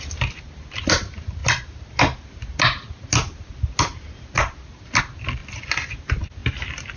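Thick and glossy slime being poked and pressed with the fingers, giving sharp popping clicks about twice a second.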